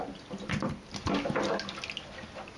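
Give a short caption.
Water splashing and sloshing as handfuls of black walnuts are scooped out of a basin of dirty rinse water, with irregular sharp knocks as the nuts land in the empty stainless steel sink basin beside it.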